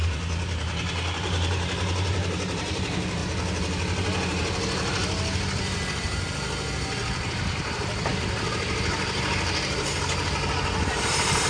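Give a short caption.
Moving diesel-hauled passenger train heard from the side of a coach: a steady low drone and rumble of the wheels on the track.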